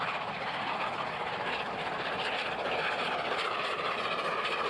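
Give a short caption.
Steam locomotive approaching under power, its exhaust beats and running noise growing steadily louder.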